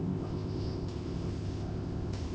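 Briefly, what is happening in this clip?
Gravity-feed spray gun on compressed air hissing in repeated bursts as the trigger is pulled and released, laying paint onto a fibreglass body. A steady hum and low rumble run underneath.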